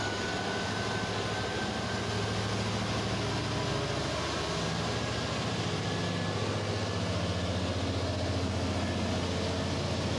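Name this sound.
diesel locomotive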